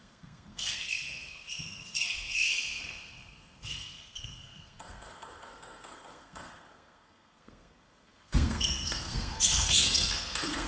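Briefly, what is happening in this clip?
Table tennis ball bouncing and being tapped a few times.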